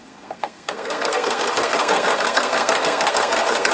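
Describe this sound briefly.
A few sharp clicks.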